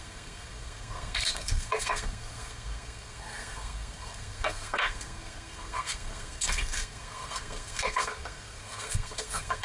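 Pencil and steel rule tapping and scraping on a wooden guitar neck and workbench as layout lines are marked: irregular light clicks and short pencil strokes, the sharpest about five seconds in.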